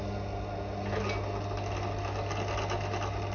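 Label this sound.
drill press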